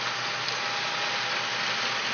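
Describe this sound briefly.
John Deere 6250R tractor's six-cylinder diesel working under load while pulling a Kverneland seven-furrow plough.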